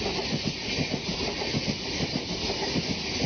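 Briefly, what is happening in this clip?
An Indian passenger train's coaches rolling past, wheels clattering in a quick, continuous rhythm over the rail joints.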